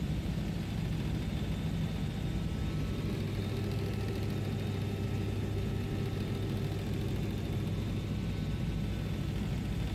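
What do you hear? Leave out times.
Helicopter in cruise flight heard from inside the cabin: a steady, loud drone of engine and rotor, with a few thin steady high tones over it.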